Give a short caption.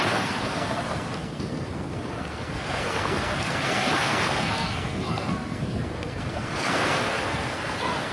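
Shallow sea water washing in small waves.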